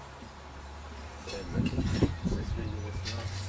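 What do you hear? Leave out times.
Crockery clinking now and then on a café table.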